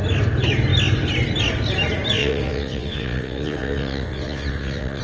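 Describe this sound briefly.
House sparrows chirping in quick, busy calls, with scattered sharp taps as a sparrow pecks seeds off a hard ledge, over a steady low background hum.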